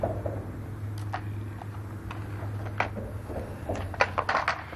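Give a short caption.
A steady low hum under scattered sharp clicks and rattles of plastic syringes and litter being handled on dirt.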